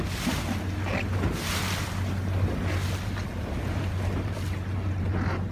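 A boat engine runs with a steady low hum, and wind gusts on the microphone while water splashes, in a rush that comes and goes about once a second.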